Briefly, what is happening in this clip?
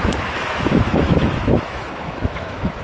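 Outdoor promenade ambience heard by someone walking with a phone.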